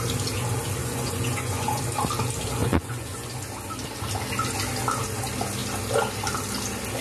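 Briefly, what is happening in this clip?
Water running and splashing steadily through the plastic basins, chutes and pipes of a toy water-run.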